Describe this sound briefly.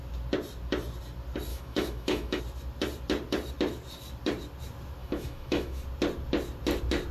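Chalk writing on a chalkboard: a quick, irregular run of short taps and scratches as letters are formed, over a steady low hum.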